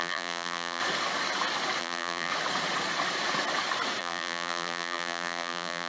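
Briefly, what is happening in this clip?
Small creek running: water spilling over rocks into a pool, a steady rush.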